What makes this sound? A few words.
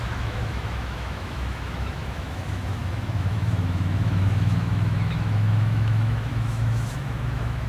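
traffic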